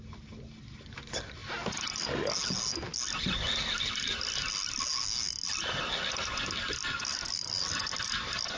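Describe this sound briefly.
Fishing reel being cranked in spells with short pauses, retrieving a lure.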